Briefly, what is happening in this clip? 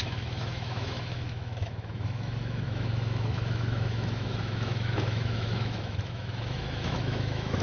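Small three-wheeler auto-rickshaw engine running steadily under way, heard from inside the cab, with road noise and a few sharp rattles from the rough dirt lane.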